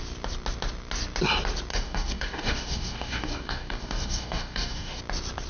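Chalk tapping and scratching on a chalkboard as Chinese characters are written stroke by stroke: faint, quick, irregular clicks throughout. A short, faint vocal murmur comes about a second in.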